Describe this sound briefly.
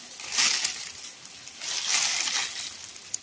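Disposable plastic gloves crinkling in about five separate bursts of rustling as gloved hands pull apart a grilled hamburger patty.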